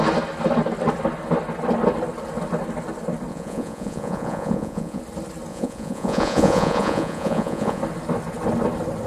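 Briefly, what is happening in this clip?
Thunderstorm sound: steady rain with rolls of thunder.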